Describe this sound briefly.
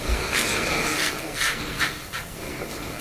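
Leaf Thorn razor, fitted with a half Permasharp double-edge blade, scraping through lathered stubble on the cheek in short, faint strokes, about a dozen of them.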